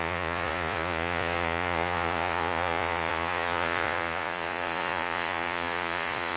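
Airbus A320-200 jet engines running as the airliner moves along the runway: a steady rush of engine noise with a thin high whine, and a low hum underneath that fades out about three and a half seconds in.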